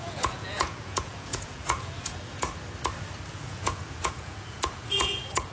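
A cleaver chopping crisp-skinned roast pork on a thick wooden chopping block, in steady even strokes about three a second.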